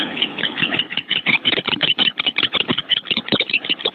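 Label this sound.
barn owl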